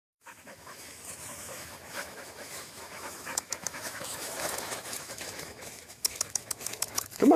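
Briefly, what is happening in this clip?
Dry fallen leaves rustling and crunching as two dogs move about in them and one rolls on its back.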